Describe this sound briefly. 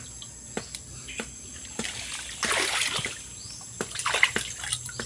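Water splashing and sloshing as set fishing lines are handled in the water.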